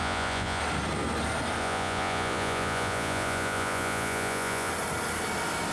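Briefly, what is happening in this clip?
Class 150 Sprinter diesel multiple unit pulling out and passing close by, its underfloor diesel engines running under power.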